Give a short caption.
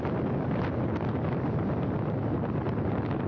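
Steady wind rumble on the microphone of a camera on a moving car, mixed with road and tyre noise.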